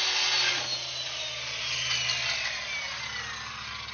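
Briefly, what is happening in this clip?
Circular saw cutting lengthwise through a rough-sawn cedar slab, a steady whine.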